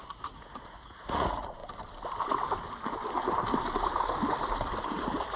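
Hooked trout splashing at the water's surface as it is played on a spinning rod: a sudden splash about a second in, then continuous splashing and gurgling.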